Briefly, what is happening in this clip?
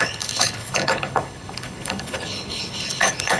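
Steel gear puller clinking and rattling against a mower's steel drive sprocket as its arms and jaws are handled into place: irregular bouts of metal-on-metal clicks and clatter.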